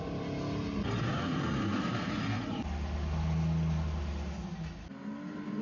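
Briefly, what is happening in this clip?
Off-road Jeep engines revving under load across a quick run of separate trail clips.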